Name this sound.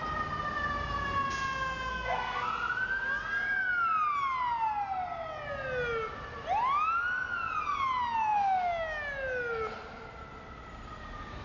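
fire siren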